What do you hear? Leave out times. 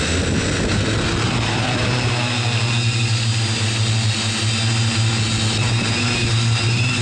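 Xaircraft X650 multirotor's electric motors and propellers running steadily, heard close up as a loud hum with a layered whine of several steady pitches.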